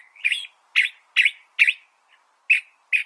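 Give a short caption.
California thrasher singing.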